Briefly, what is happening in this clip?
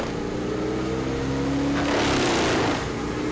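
Tree chipper chewing through pine branches.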